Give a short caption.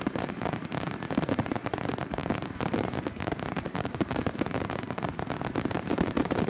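Starmine barrage of aerial firework shells launching and bursting in rapid, overlapping booms with no gaps between them.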